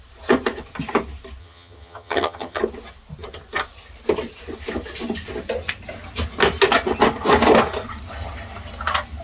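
Plastic front cover of an electrical switchboard being unscrewed with a screwdriver and lifted off: a scatter of light clicks, knocks and rattles, with the loudest clatter about six and a half to seven and a half seconds in.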